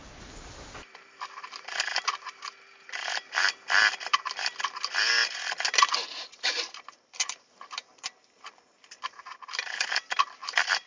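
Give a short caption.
Industrial sewing machine in short stop-start runs of ticking and clicking, with thread and the folded fabric strap rustling as they are handled at the needle.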